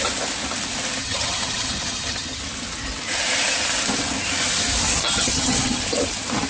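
Green asparagus with bacon and broccoli sizzling in pans on a gas grill, a steady frying hiss. A few sharp metal clinks, the loudest about five seconds in.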